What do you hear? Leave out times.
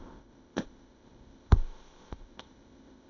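Painted metal snap hair clips being clicked open and shut: about five or six sharp snaps at uneven intervals.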